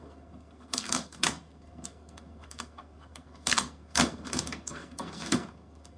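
Shipping tape being pulled off the plastic body and paper tray of a new Epson XP-6000 printer, with handling of its plastic parts: short rips and clicks in several separate bursts, the busiest stretch about two-thirds of the way through.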